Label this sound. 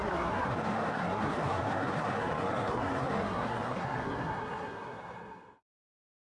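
road traffic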